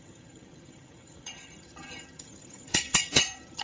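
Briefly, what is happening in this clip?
Spatula knocking and scraping on a dosa tawa as a toasting bread sandwich is pressed and turned.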